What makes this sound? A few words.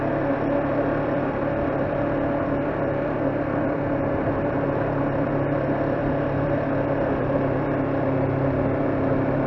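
motorcycle engine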